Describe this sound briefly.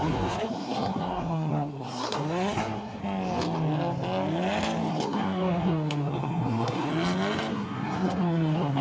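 Volkswagen Golf R hatchbacks (Mk7 and Mk6) fitted with Armytrix valvetronic exhausts, their turbocharged 2.0-litre four-cylinder engines revved again and again while standing still.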